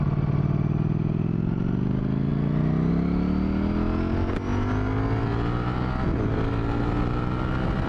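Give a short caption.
Ducati Streetfighter V4's V4 engine accelerating the bike up through the gears.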